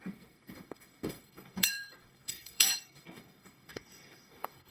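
A metal spoon dropping into a ceramic cereal bowl: a few light knocks, then two loud ringing clinks about a second apart.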